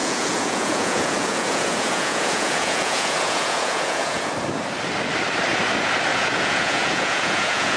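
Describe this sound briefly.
Storm surf breaking and washing over a pebble shore and flat rocks.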